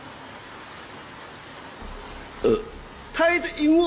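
Steady background hiss, then a short sound that drops in pitch about two and a half seconds in, followed by a person's voice calling out "hey" near the end.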